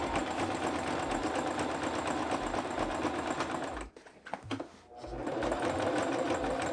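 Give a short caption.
Electric domestic sewing machine running fast, stitching through thick layers of sailcloth bag and webbing strap, straining against the bulk.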